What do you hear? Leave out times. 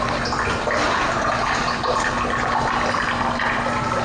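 Water trickling and dripping from a small courtyard wall fountain, a steady patter of many small splashes.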